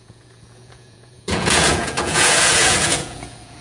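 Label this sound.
baking sheet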